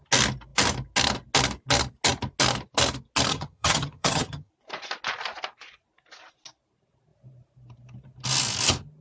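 Keys of a UNIS tbm de luxe manual portable typewriter being struck about a dozen times at a steady pace of roughly three a second, each typebar hitting the platen with a sharp clack. These are followed by a run of lighter mechanical clicks, and near the end by one longer rasping noise from the typewriter mechanism.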